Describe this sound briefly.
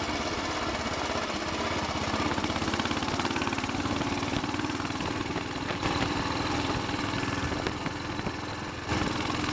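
Royal Enfield Bullet 500 single-cylinder four-stroke engine thumping steadily as the motorcycle is ridden along, with a hiss of wind over it. The engine note dips briefly a few times.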